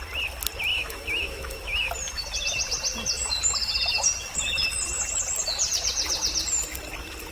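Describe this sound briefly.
Outdoor ambience of water burbling under high, fast trilling animal calls that come in repeated bursts, with a steady high-pitched drone throughout.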